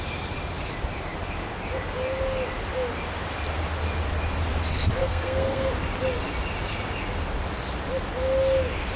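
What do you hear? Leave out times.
A dove cooing: a short arched low coo.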